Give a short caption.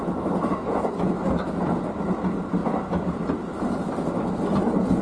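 Cabin noise of a JR 211 series 3000 electric multiple unit under way.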